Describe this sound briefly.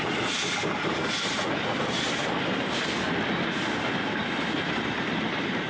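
LNER N7 0-6-2 tank steam locomotive starting away with a freight train.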